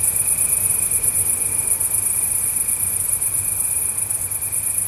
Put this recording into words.
night soundscape from the Island in Libeň, September, one of the last warm days